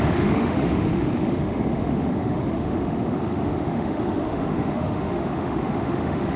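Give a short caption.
Heavy storm surf breaking on a sand and pebble beach: a steady low rush of water.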